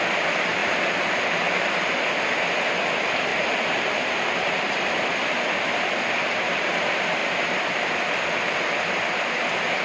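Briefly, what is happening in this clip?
Heavy rain falling steadily on corrugated metal roofs and streaming off the eaves into a flooded yard.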